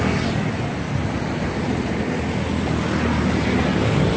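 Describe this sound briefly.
Road traffic passing on a highway: a steady rush of car and truck engines and tyres.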